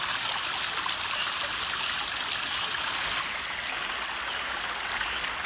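Shallow, rocky woodland creek running steadily over stones, a continuous babble of water. About three and a half seconds in, a quick run of about six high chirps sounds over it.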